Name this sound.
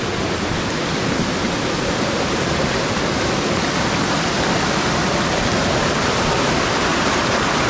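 running water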